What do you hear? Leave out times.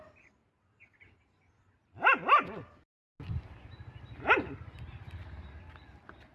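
A tan village dog barking at a hooded snake in a standoff, sharp barks that drop in pitch.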